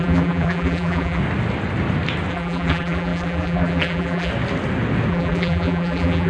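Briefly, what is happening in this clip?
Heavy rain falling steadily on a brick-paved courtyard, an even hiss with scattered sharp ticks of single drops.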